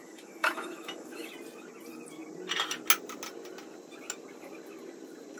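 A few light clinks and knocks of household objects being handled and set down, the loudest cluster about two and a half seconds in, over a faint steady hum.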